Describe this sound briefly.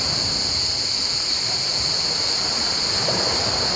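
Small sea waves breaking and washing up a pebble beach, about six surges in the half minute, over a steady high chorus of crickets.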